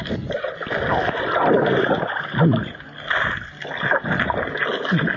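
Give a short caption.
Muffled water sloshing and gurgling against an action camera's housing held underwater, with rumbling and bubbling as it moves through the water.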